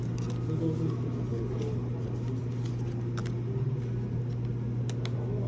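A few faint clicks and light taps of small cardboard-and-plastic packaging being handled, over a steady low hum.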